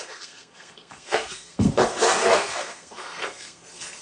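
A couple of dull knocks about one and a half seconds in, followed by a brief clatter and rustle.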